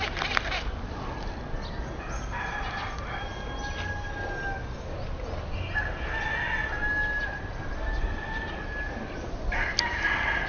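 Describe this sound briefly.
Rooster crowing several times, one long crow after another.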